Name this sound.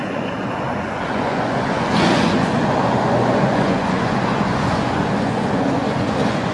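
traffic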